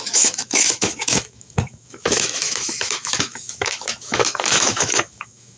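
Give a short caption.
Paper blind bag being cut open with scissors and torn.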